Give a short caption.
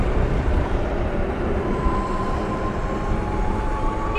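Wind rushing over the microphone and road noise from riding an electric bike at speed, with a faint steady motor whine.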